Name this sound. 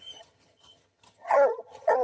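dog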